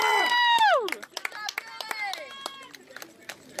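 A spectator's long, high-pitched cheering shout, held for about a second. Then come scattered hand claps and faint, distant voices.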